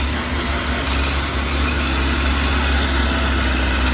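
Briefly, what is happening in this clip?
Heavy diesel engine of earthmoving machinery, a bulldozer or dump truck, running continuously with a deep steady rumble.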